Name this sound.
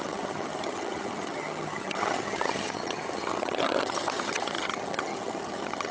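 ambience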